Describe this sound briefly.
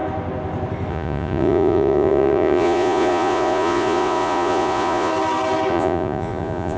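EMD GP9 diesel locomotive's air horn sounding the grade-crossing signal, long, long, short, long.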